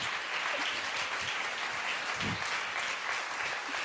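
Audience applauding: the dense, steady clatter of many people clapping.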